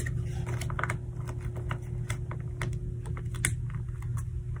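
Origami paper being folded and creased by hand: soft, irregular crinkles and small clicks, with one sharper click about three and a half seconds in.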